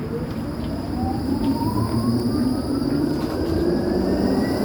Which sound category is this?
Sound effects > Vehicles